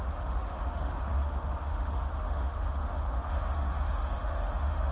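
Car driving at a steady speed on a paved road: a constant low rumble of engine and road noise with an even hiss of tyres and air.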